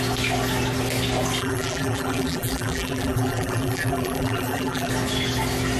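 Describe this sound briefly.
Steady background hum and hiss of room tone, with a few faint knocks.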